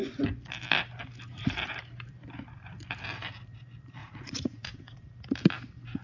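Pink slime squeezed and stretched in the hand, giving a string of irregular short clicks and pops.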